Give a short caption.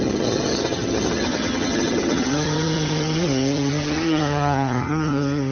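Dirt bike engine revving hard.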